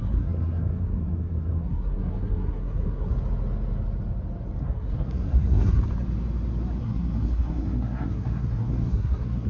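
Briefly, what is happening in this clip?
Cabin noise inside a moving shuttle van.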